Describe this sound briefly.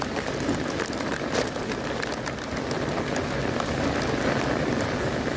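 Heavy rain falling on an umbrella held overhead and on a wet paved path, a dense, even patter of drops.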